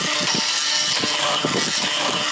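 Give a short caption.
Electric benchtop hollow-chisel mortising machine.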